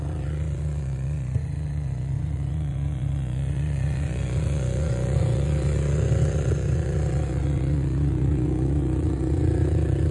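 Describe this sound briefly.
Honda TRX250EX ATV's single-cylinder four-stroke engine running steadily.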